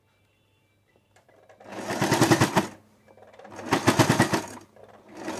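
Electric sewing machine stitching a seam through satin and gold lace trim in three short runs of about a second each, stopping briefly between them, starting about two seconds in.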